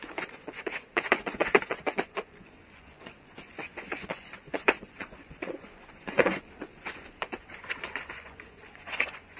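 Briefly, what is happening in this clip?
Sheet of carbon-fibre vinyl wrap film crackling and rustling as it is handled, peeled from its backing paper and laid over a car roof, with irregular sharp crinkles and clicks throughout.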